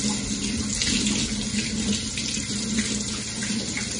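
Kitchen tap running steadily into a sink.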